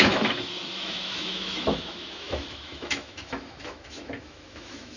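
A few light knocks and clicks, spaced irregularly: a cabin door and its fittings being handled.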